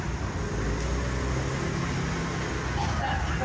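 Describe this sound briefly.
Street ambience: a steady low rumble of motorbike and street traffic, with voices in the background.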